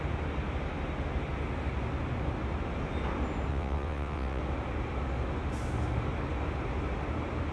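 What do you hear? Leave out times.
Steady low machinery hum and rumble from the Zumwalt-class destroyer USS Zumwalt (DDG-1001) as it passes close by, unbroken throughout.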